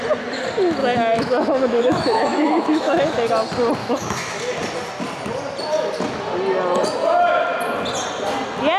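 A basketball being dribbled and bounced on an indoor court, with the sharp strokes of play throughout. Voices of players and people on the sidelines carry through the echoing hall, and a rising-and-falling voiced call comes near the end.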